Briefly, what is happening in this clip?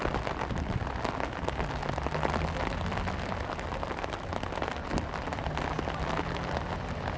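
Steady patter of rain throughout.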